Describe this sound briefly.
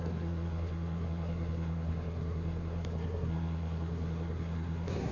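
1957 Ford 641 Workmaster tractor's four-cylinder engine idling steadily.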